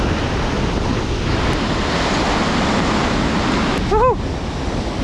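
Surf breaking and washing up the beach, with wind buffeting the microphone. A short rising-and-falling call sounds once near the end.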